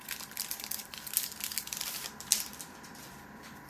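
Foil wrapper of a Pokémon booster pack crinkling and crackling as it is torn open by hand. The crackles are densest for the first two and a half seconds, then thin out.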